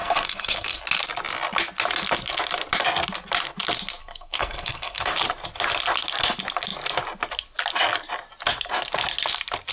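Clear plastic blister tray crackling and clicking as fingers work a small plastic accessory out of it: a rapid, irregular run of sharp clicks and crinkles, with a couple of short pauses.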